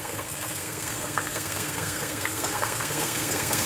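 Quail skin frying in a nonstick pan: a steady sizzle that grows louder as the skin heats.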